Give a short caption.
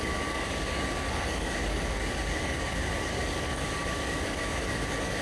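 Steady machine hum of a running Teflon (PFA/ETFE/FEP) cable extrusion line and its ancillary equipment, with a low rumble and a steady high whine.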